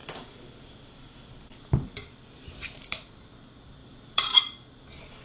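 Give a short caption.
Metal spoons clinking and scraping against glass as a salad is stirred in a glass bowl and scooped into a stemmed glass cup: irregular sharp clinks, a few of them loud, with soft scrapes in between.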